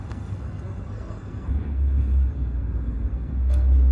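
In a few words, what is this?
rumble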